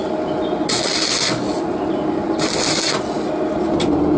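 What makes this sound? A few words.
hand tool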